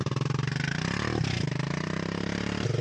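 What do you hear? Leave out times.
Honda 300 ATV's single-cylinder engine revving hard while the quad is bogged in deep mud.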